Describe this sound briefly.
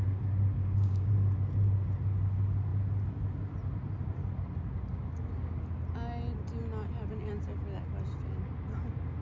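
A car engine running close by.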